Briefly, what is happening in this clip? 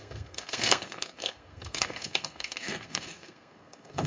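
Laminated MRE food pouch being torn open and crinkled to get the wheat snack bread out.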